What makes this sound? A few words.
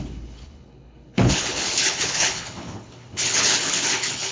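hammer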